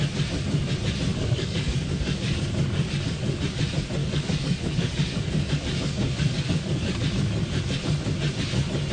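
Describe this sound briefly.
Swedish SJ E2 steam locomotive No. 1040 of 1910 running along the line, heard from inside its cab: a steady low rumble with a rapid, even clatter.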